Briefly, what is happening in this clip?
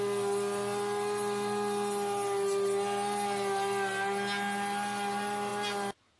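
Table-mounted wood router running at a steady high whine while the edge of a 3/4-inch MDF subwoofer box is fed past the bit.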